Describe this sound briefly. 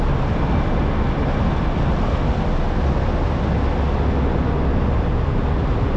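Car driving steadily along an asphalt road: a constant, deep rumble of road and wind noise.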